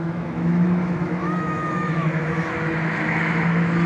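Junior sedan race car engines running at a steady pace around a dirt speedway track, a continuous engine drone holding roughly one pitch.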